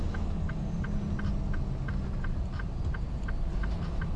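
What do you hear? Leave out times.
Semi-truck diesel engine and cab noise heard from inside the cab while the truck drives slowly, the low engine note rising and falling a few times.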